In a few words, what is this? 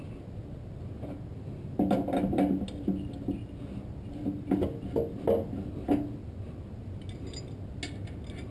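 lathe chuck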